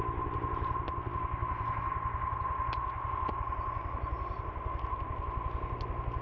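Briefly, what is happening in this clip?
Lockheed L-188 Electra's four Allison 501 turboprops running at high power as the airliner rolls away down the runway.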